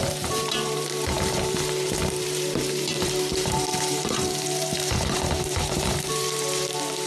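Sliced onions, green chillies, curry leaves, ginger and garlic sizzling in hot oil in a metal pan while being sautéd until the raw smell of ginger and garlic goes. A utensil stirring the pan makes frequent scrapes and clicks, which stop about six seconds in, leaving the steady sizzle.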